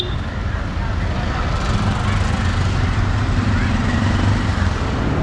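Street traffic: a steady low rumble of vehicle engines and road noise that grows slightly louder about one and a half seconds in.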